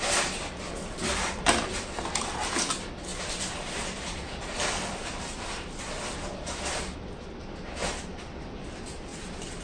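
Close handling noise of biscuits being pulled apart and turned over in the fingers: irregular rustles and swishes, with one sharp click about one and a half seconds in.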